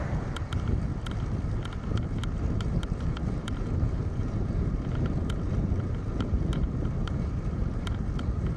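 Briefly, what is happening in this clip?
Steady rush of wind and tyre noise from a road bicycle riding at speed on asphalt, picked up by a bike-mounted action camera, with frequent small ticks throughout.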